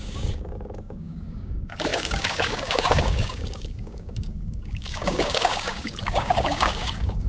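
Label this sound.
water splash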